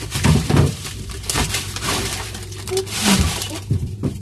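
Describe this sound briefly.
Plastic bags and cling wrap crinkling and tearing as a wrapped food container is cut open with scissors and unwrapped by hand, in irregular bursts of rustling.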